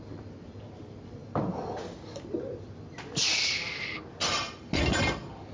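Barbell loaded with bumper plates being deadlifted and set back down on a wooden lifting platform: a knock, metallic clanking bursts, then a heavy thud about four and a half seconds in as the weight lands.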